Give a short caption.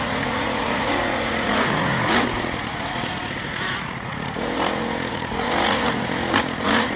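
Motocross bike engine heard close up from on board while it is ridden hard, its revs climbing and dropping over and over. A few sudden bursts of noise cut across it.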